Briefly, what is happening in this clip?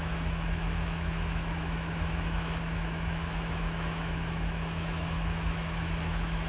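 Hot air rework station blowing a steady rush of hot air with a constant low hum, heating a solder-seal heat-shrink connector until its solder ring melts.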